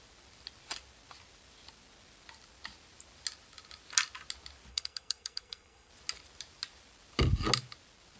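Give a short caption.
Scattered small clicks and taps of plastic casing parts and a small screwdriver being handled while a Panasonic Dentacare EW1211 water flosser is taken apart.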